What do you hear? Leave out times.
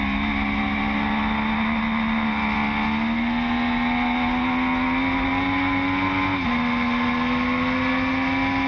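Racing motorcycle engine heard from on board at racing speed, its pitch rising and falling with the throttle.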